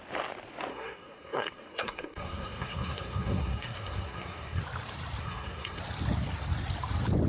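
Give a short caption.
A few scattered knocks and scuffs.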